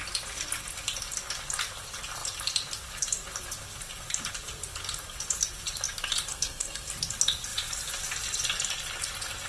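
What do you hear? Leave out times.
Batter-coated rice balls frying in hot oil in a pan.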